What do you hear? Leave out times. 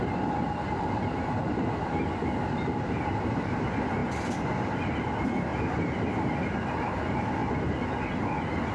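209 series electric multiple unit running at a steady speed, heard from inside the leading car: a continuous rolling rumble of wheels on rail with a steady mid-pitched hum.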